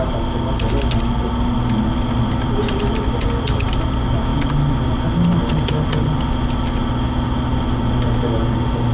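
Computer keyboard typing in short, irregular runs of clicks, over a steady low hum.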